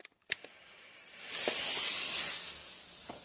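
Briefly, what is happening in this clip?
A lit firework fuse burning on leaf litter.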